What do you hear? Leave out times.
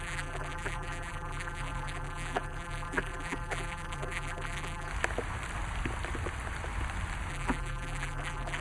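Steady rain falling.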